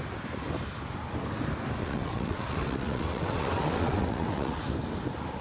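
Strong gusty wind buffeting the microphone over the steady rumble and hiss of an Airbus A320-family jet's engines on short final, the engine hiss growing louder about halfway through as the jet comes closer.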